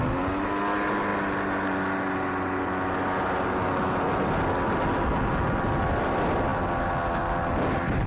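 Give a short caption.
Jet boat engine running under way.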